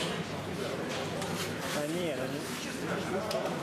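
Indistinct voices of several people talking in a large gym hall, a murmur of conversation with no clear words.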